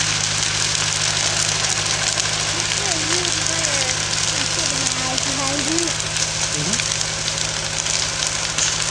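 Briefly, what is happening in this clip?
A wooden outhouse burning as a large open fire, a steady rushing noise of flames with no break. A steady low hum runs underneath.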